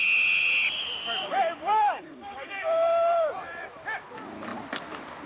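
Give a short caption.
Players and sideline voices shouting calls across an American football field.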